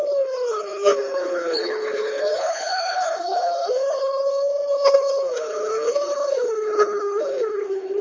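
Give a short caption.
A chorus of gray wolves howling. Several long howls overlap at different pitches, each rising and falling and weaving across the others.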